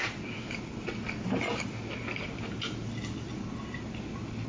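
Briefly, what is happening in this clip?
Close-miked chewing of a breaded chicken nugget.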